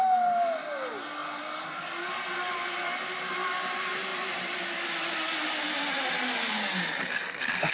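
Zipline trolley pulleys running along the steel cable as the rider comes in: a whirring hiss that builds, with a whine that slowly drops in pitch as the trolley slows, then a few sharp clacks near the end as the rider reaches the end of the line.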